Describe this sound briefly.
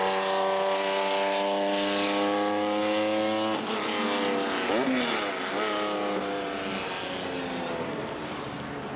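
Engine of a classic sports-prototype race car running at high revs.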